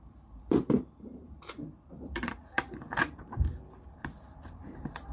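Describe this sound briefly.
Glass tumbler and plastic drink bottle handled on a wooden tabletop, with scattered clicks and knocks.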